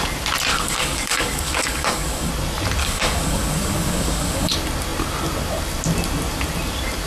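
Scattered sharp clicks and soft squishes of snow crab shell and a lemon wedge being handled and squeezed by hand, with most of the clicks in the first five seconds.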